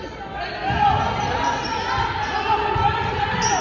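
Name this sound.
basketball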